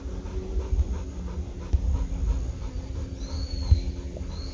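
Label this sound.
dog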